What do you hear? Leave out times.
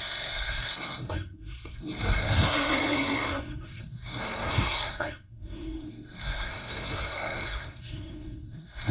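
Hydraulic pump of a radio-controlled scale model bulldozer whining as the blade is raised, lowered and tilted. The high steady whine cuts out and starts again several times as the controls are released and moved again.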